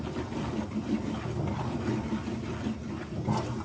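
Wooden spoon stirring and scraping butter-toasted cornmeal around a copper pan: a continuous scraping and swishing.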